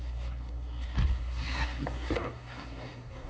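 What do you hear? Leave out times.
Sneakers being pulled on and set down on a tile floor: scattered rubbing and knocks.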